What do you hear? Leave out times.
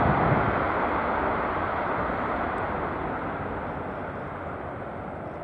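Boeing 747 jet engines going by.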